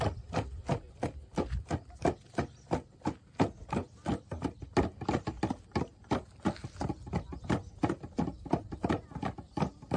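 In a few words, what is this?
hand drum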